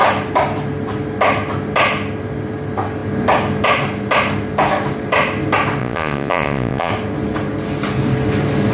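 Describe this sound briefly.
Kitchen work at the counter and sink.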